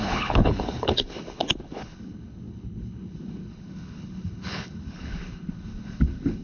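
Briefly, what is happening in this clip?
A clear plastic tackle box of soft-plastic baits being handled.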